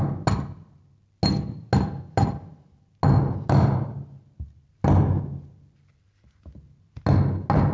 erkrath, neandertal, altes museum, steinzeitwerkstatt - steinzeitwerkstatt - faustkeil und baum
klänge in der steinzeitwerkstatt des museums neandertal - hier: bearbeitung eines baumes mit dem faustkeil
soundmap nrw: social ambiences/ listen to the people - in & outdoor nearfield recordings, listen to the people